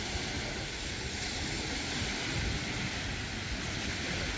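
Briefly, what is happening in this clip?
Small waves washing onto a sandy beach, with wind buffeting the microphone.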